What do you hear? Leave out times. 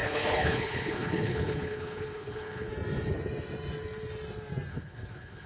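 Brushless electric motor and propeller of a Multiplex FunCub RC plane flying past overhead.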